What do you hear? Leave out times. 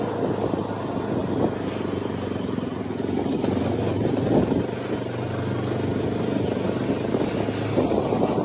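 Motorcycle riding along: wind rushing over the microphone with the engine's steady hum underneath.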